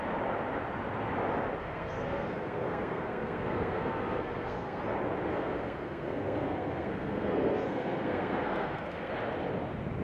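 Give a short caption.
Twin-engine jet airliners flying over on approach: a steady broad jet roar that swells and eases in slow waves.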